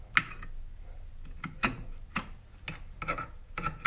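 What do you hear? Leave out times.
Irregular metallic clicks and clinks as a steel variator holder tool is fitted against a scooter's variator pulley, about half a dozen separate taps.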